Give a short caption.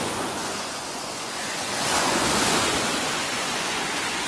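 Surf breaking and washing up the beach.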